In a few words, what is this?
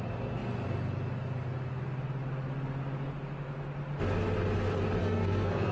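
vehicle engine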